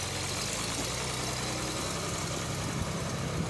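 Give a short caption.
John Deere 5.9-litre six-cylinder diesel engine of a 1986 John Deere 2950 tractor running at idle, steady.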